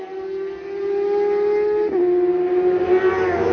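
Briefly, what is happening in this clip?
Racing motorcycles passing one after another at speed, engines at high revs.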